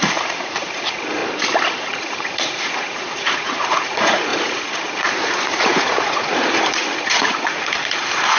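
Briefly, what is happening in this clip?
A hiker's boots moving through brush and a shallow forest brook: irregular snaps and crackles of twigs and dead branches underfoot, with water sloshing and trickling around the steps.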